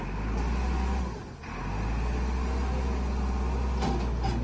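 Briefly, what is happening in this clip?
JCB 3DX backhoe loader's diesel engine revving hard under heavy load as the stuck machine works itself out of soft mud. The engine runs in long high-revving pushes, broken by short dips about half a dozen times.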